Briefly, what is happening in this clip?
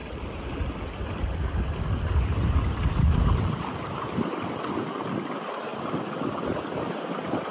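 Shallow water running and rippling steadily along the granite channel of the Diana Memorial Fountain, with a few low gusts of wind on the microphone.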